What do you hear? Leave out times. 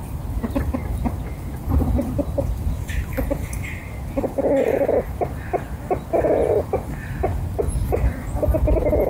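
Hens clucking softly.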